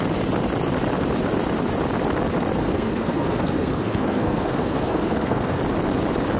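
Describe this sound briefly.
Steady rush of wind and road noise from a moving vehicle, recorded at its open window.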